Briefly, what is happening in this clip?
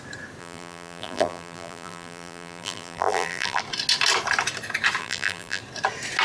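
Light metallic clicks and clinks of small screws being handled and pushed through a stepper motor mount. They are irregular.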